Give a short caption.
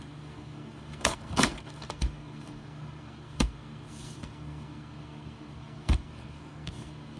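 Plastic VHS cassettes and their case being handled and set down: scattered irregular clicks, taps and knocks, some in quick clusters, over a faint steady hum.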